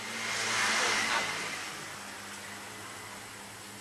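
Whiteboard eraser wiping across the board in a soft swish that swells and fades over the first second and a half, over a constant low electrical hum.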